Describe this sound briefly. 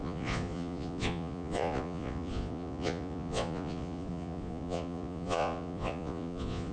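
Red clay slime being stretched, folded and pressed by hand, giving faint pops at irregular moments.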